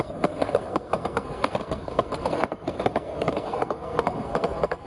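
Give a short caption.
Skateboard wheels rolling over concrete, with many sharp clacks of the board hitting the pavement.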